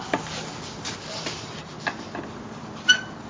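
Scattered metallic clicks and taps of a socket wrench and extension working the muffler bracket bolts, with one sharper, ringing clink of metal on metal about two and a half seconds in.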